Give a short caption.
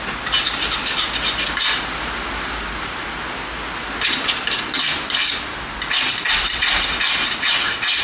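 Painting tools working paint on a palette and canvas.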